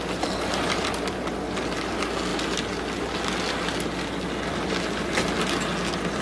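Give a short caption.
HO scale model train running past: the steady hum of its electric motor and the rolling of its wheels on the track, with a few sharp clicks scattered through.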